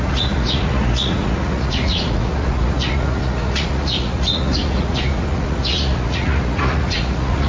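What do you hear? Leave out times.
Eurasian tree sparrows chirping.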